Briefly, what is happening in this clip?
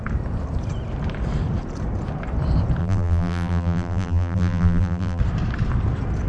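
Footsteps on stone paving with wind rumbling on the microphone while walking.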